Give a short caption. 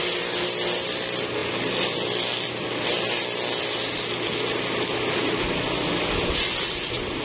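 Forage chopper running steadily as napier grass stalks are fed into it, a constant hum under a loud hiss of cutting. The noise swells unevenly each time a handful of stalks goes through the blades.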